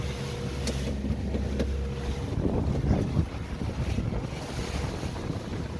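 Boat engine running steadily underway, with wind buffeting the microphone and the wake rushing astern.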